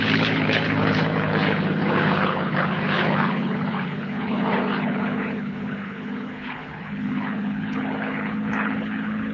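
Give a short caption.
P-51D Mustang's Packard V-1650-7 Merlin V12 engine in flight, passing by.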